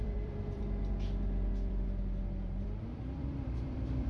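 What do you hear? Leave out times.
Scania N230UD OmniDekka double-decker bus heard from the upper deck while driving: a deep engine rumble whose pitch rises and falls several times as the bus accelerates and eases off, with a thin high whine that comes and goes.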